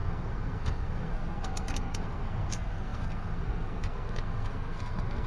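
Steady low rumble inside a car's cabin, with light plastic clicks and taps from a plastic iPad vent-mount bracket being handled: a quick run of clicks about one and a half seconds in and a few more near the end.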